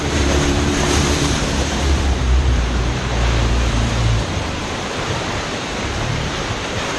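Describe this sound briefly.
Boat engine running at a steady low hum over rough, splashing sea water and wind on the microphone.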